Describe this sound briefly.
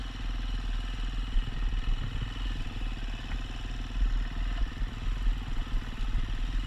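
KTM enduro dirt bike's single-cylinder engine running as it rides a rough grassy trail, over a strong low rumble, with occasional knocks and rattles from the bike over bumps.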